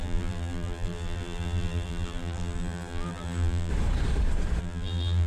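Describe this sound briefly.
Steady low rumble of a Volvo B9R multi-axle coach's diesel engine and tyres, heard from inside the cabin while driving.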